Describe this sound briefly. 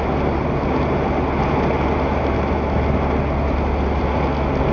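Car driving on a wet road at night, heard from inside the cabin: a steady low engine hum under tyre and road noise.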